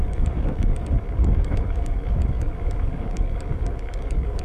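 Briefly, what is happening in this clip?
Wind buffeting the microphone of a seatpost-mounted rear camera light on a moving bicycle, over a steady rumble of tyres on tarmac, with many small rattling ticks from the mount.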